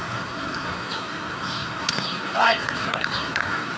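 A short shout about two and a half seconds in, among several sharp cracks, the loudest near the end.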